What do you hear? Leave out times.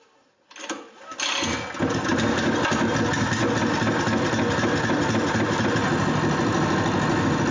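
Pro Point 208cc single-cylinder OHV four-stroke engine being started for its first run: a few short sounds of the starting attempt.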